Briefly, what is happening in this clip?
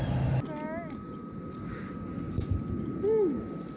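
Young children shouting and squealing in play, in high, sweeping calls.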